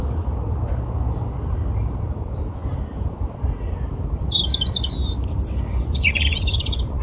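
European robin singing one short phrase of high, thin, fast-changing trills and whistles about three and a half seconds in, with its last notes falling lower, over a steady low rumble.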